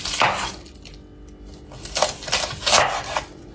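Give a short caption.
Chef's knife slicing a head of white cabbage into strips on a wooden cutting board: runs of quick cuts, each ending in a knock of the blade on the board, with pauses between runs.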